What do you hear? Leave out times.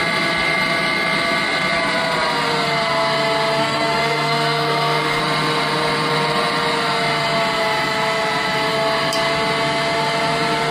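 Michelangelo electric meat grinder running steadily, its motor whining, as split peas are pushed through it and ground.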